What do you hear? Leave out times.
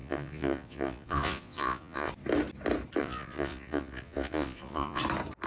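Close-up chewing and biting of wet chalk coated in paste.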